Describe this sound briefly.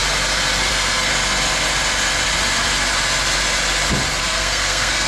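Filling-station fuel dispenser pumping fuel into a car's tank: a steady motor hum and the rush of fuel through the nozzle.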